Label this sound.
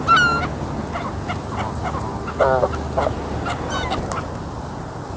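goose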